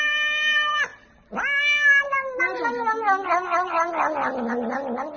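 Domestic cat meowing in two long drawn-out calls. The first stops about a second in. The second rises sharply, holds, then turns into a wavering yowl that slides lower in pitch until it stops near the end.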